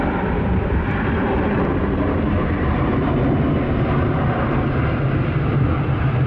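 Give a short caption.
Airbus A350-900's Rolls-Royce Trent XWB turbofans at takeoff power as the jet climbs out overhead.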